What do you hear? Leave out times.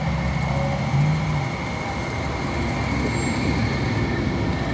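Road traffic at an intersection.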